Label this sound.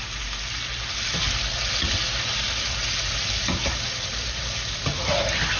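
frying food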